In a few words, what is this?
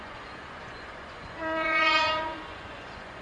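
train horn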